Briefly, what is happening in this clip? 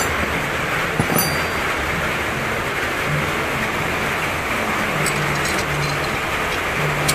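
Steady, even hiss of background noise.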